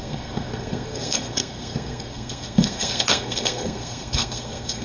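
A few faint ticks and scrapes of chipboard strips and a slim metal craft tool being handled on a tabletop, the sharpest one a little past the middle.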